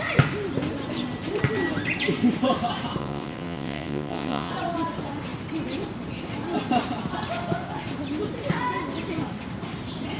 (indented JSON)
{
  "title": "Sakamoto, Otsu, Shiga, Japan - 202006151758 Tenmangu Public Park",
  "date": "2020-06-15 17:58:00",
  "description": "Title: 202006151758 Tenmangu Public Park\nDate: 202006151758\nRecorder: Sound Devices MixPre-6 mk1\nMicrophone: Luhd PM-01Binaural\nLocation: Sakamoto, Otsu, Shiga, Japan\nGPS: 35.080736, 135.872991\nContent: binaural soccer japan japanese boys sports children practice park cars",
  "latitude": "35.08",
  "longitude": "135.87",
  "altitude": "147",
  "timezone": "Asia/Tokyo"
}